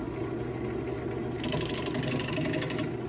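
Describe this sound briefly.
Wood lathe spinning an ambrosia maple bowl blank while a gouge cuts it, a steady scraping, shaving noise over the motor's hum.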